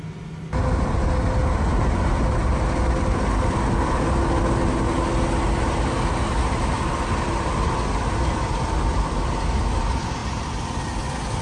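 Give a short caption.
Road and wind noise of trucks driving at highway speed.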